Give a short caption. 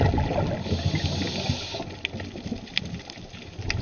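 Scuba diver breathing through a regulator underwater.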